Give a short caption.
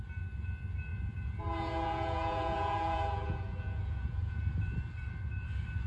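Diesel locomotive air horn sounding four blasts while the locomotive is still out of sight.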